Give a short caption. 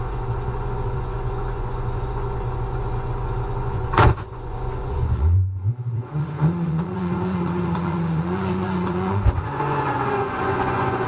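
Renault Clio Cup race car's turbocharged four-cylinder engine idling steadily with the car at a standstill.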